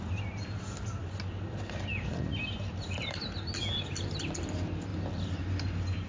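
Small birds chirping in short calls, with a few light clicks and taps as cardboard nesting tubes are pressed into a tube-shaped mason bee house; the sharpest click comes about halfway through. A steady low hum runs underneath.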